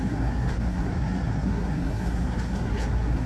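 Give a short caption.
Cabin noise inside a Boeing 787-9 Dreamliner taxiing: a steady low rumble.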